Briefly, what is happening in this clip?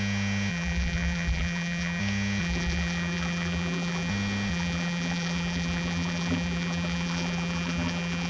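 The exposed stator of a cut-open Danfoss Maneurop MTZ100 compressor motor humming loudly on mains power while drawing very heavy current, its windings smoking as they overheat and burn out.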